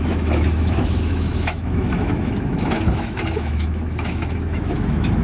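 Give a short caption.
Garbage truck running close by: a steady engine hum with scattered knocks and clatter.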